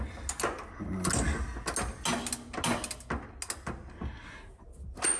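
Ratchet wrench clicking in quick, irregular strokes as it is swung back and forth on the hex head of a water heater anode rod, unscrewing it. The clicks pause about four seconds in, then come louder near the end.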